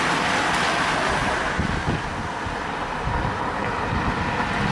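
Wind buffeting the microphone, heard as an uneven low rumble over a steady roadside hiss as a bunch of racing cyclists passes; the level dips about two seconds in and rises again near the end.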